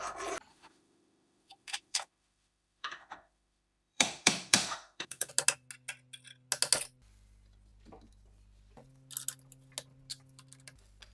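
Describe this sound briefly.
Intermittent bench-work handling sounds: short scrapes, clicks and knocks from metal parts and tools, separated by quiet gaps.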